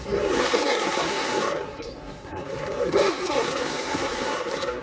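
Steam locomotive whistle blowing two long blasts, a couple of seconds apart, each a steady pitched tone with a breathy hiss of steam.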